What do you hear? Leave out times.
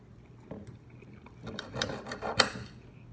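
Metal knife and fork scraping and clinking against a plate while cutting chicken.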